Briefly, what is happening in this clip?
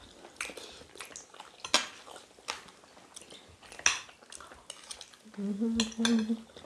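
Spoons clinking and scraping against plates in irregular sharp clicks as two people eat rice and beans.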